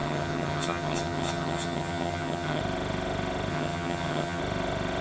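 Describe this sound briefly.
Hitachi high-pressure air compressor running just after start-up, its motor and pump pulsing fast and evenly as it fills the tank.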